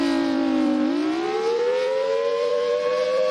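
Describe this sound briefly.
Federal Signal Thunderbolt 1000T outdoor warning siren sounding its attack (wail) signal.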